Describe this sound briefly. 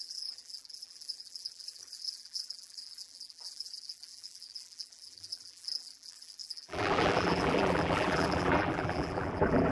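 Crickets chirping, a steady high pulsing trill.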